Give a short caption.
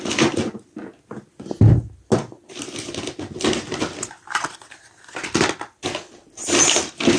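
Crinkly lining of a fabric pop-up cat tunnel rustling and crackling in irregular bursts as a rabbit moves in it.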